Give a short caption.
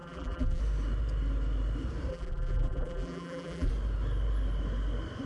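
Motorcycle engine running at low speed in city traffic, with a heavy rumble of wind on the microphone that drops out briefly now and then.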